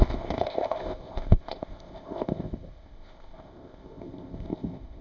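A camera microphone plunged under lake water: a sudden rush as it goes in, then muffled sloshing, low rumbling and scattered knocks from the water moving around the submerged housing.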